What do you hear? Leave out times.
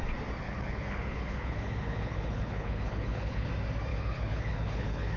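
Steady low rumble of heavy construction machinery and road vehicles running, its pitch shifting now and then, with a faint wavering high whine above it.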